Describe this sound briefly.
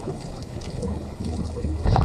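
A scuba diver breathing through a regulator underwater.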